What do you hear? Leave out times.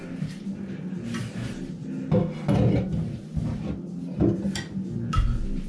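Hammer striking a steel tool driven into a bathtub's drain flange, to bite into it and twist it out without a drain tool: about seven sharp metal knocks.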